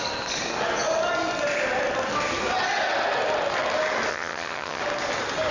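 Fencers' shoes squeaking and stepping on the piste, with voices in a large hall.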